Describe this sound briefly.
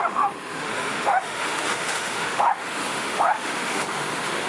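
An Autocar WXR garbage truck runs steadily while its Heil Rapid Rail side-loader arm reaches out to the curb and lifts a trash cart.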